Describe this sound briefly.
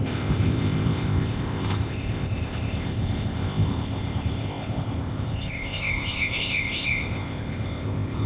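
Aerosol primer spray can hissing in long spurts.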